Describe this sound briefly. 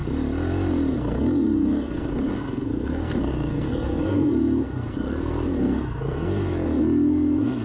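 Honda CRF four-stroke single-cylinder dirt bike engine revving hard as it is ridden over a rough trail.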